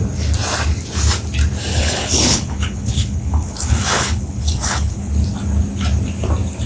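Instant noodles being slurped and chewed up close, with small clicks of a fork and chopsticks against plates. The loudest slurp comes about two seconds in, and another shorter one follows a couple of seconds later.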